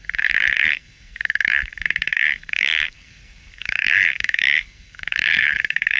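Toad calling: a repeated series of short pulsed calls, each about half a second long, coming roughly once a second with some in quick pairs.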